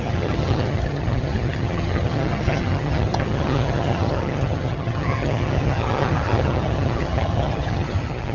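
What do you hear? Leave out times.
Sea waves washing on the shore, a steady hiss, with wind rumbling on the microphone.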